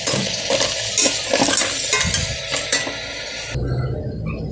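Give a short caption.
Green mussels in their shells being stirred in a metal pot of hot oil: shells clacking against each other and the pot amid a sizzle.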